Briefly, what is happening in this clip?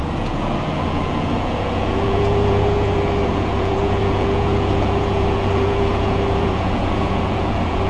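Fendt 828 Vario tractor's six-cylinder diesel running under load, heard from inside the cab.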